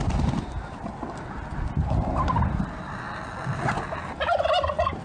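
Domestic turkey gobbling: one loud, rapid, rattling gobble about four and a half seconds in, with a few shorter calls from the flock of poultry before it.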